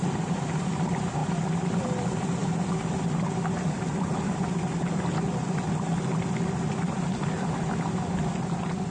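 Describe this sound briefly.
Beef curry bubbling and sizzling as it simmers in a large pot, a steady hiss with many small pops.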